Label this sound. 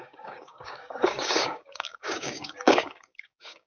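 chewing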